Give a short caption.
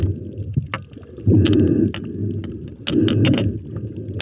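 Muffled underwater noise picked up by a submerged camera: irregular low rumbling surges of water moving around the camera.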